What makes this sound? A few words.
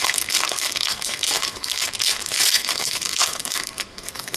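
foil wrapper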